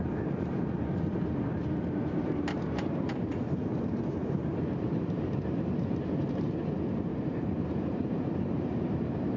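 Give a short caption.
Steady cabin noise inside an Airbus A300 on final approach: the turbofan engines and the rush of air over the wing, with its flaps extended.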